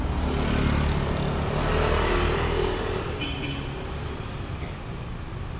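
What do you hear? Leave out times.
A motor vehicle passes close by over the steady rumble of street traffic.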